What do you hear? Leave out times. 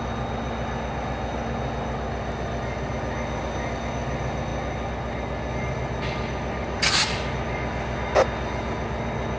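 VIA Rail F40PH-2 diesel locomotive and its passenger cars rolling slowly past, a steady low rumble.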